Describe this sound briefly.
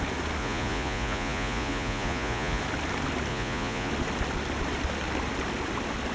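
Water from a backyard pondless waterfall spilling over boulders and a log and running down a shallow gravel stream bed: a steady, even rush of splashing water.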